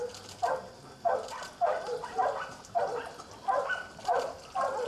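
A dog barking over and over at a steady pace, about two barks a second.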